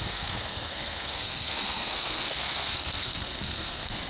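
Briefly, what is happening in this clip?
Small sea waves lapping and washing onto the beach.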